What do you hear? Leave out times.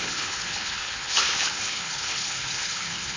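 Chicken and jackfruit pieces frying in a cast-iron kadai with a steady sizzle.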